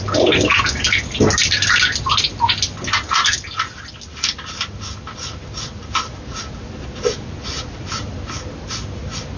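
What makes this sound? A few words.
oil dripping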